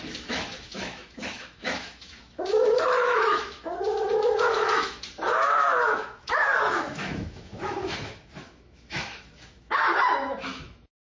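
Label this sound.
dog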